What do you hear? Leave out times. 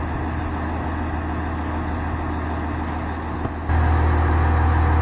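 Mobile crane's engine running steadily with a deep, even hum while it lowers its load.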